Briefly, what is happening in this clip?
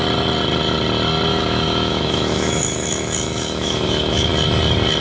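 Brush cutter's small petrol engine running steadily, spinning a grinding disc fitted to its head while a steel rod is held against it to grind it down.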